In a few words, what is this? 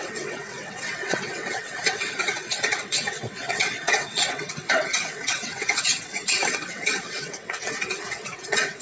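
whisk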